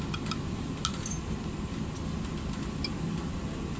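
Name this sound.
plastic tray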